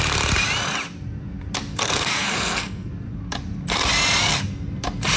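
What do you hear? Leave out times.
A cordless impact wrench runs in about eight short bursts, each spinning up with a rising whine, as it takes the bolts off an engine's cylinder head.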